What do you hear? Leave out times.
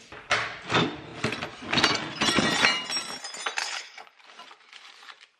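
Metal scrap parts (steel brackets and mounting hardware) being rummaged through in a wooden drawer, clinking and clattering against each other and the wood.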